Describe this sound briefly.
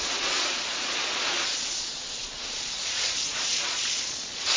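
Garden hose spray nozzle rinsing a car: a steady hiss of water jetting out and splashing on the body panels, its tone shifting as the spray moves.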